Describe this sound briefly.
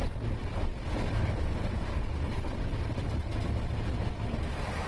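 Jan Shatabdi Express passenger train running along the line, heard aboard.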